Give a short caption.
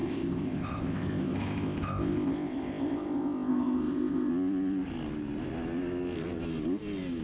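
Motorcycle engine heard from an on-board camera while lapping a circuit.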